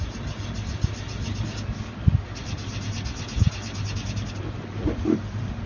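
Artline 500A felt-tip marker scratching rapidly on paper with quick back-and-forth strokes while colouring in a small area, in two spells. A low steady hum runs underneath, with two soft low thumps.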